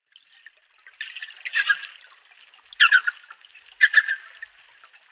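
Dolphins calling underwater: three bursts of rapid pulsed calls about a second apart.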